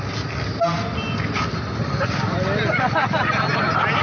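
Street traffic: engines of a passing bus and motorcycles running, with a short vehicle horn toot about a second in.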